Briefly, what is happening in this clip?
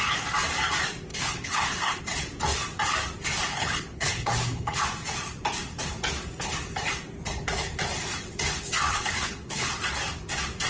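Wooden spatula stirring dry, raw rice as it toasts golden in an oil-free skillet: a steady, irregular run of scrapes and light rattling clicks of grains against the pan.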